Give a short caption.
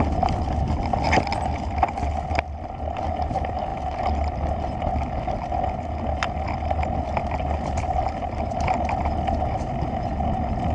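Movement noise from a camera carried along a bumpy dirt trail.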